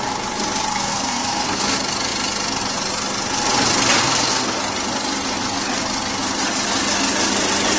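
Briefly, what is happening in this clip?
1920s-built cinema film projector, converted for sound, running steadily.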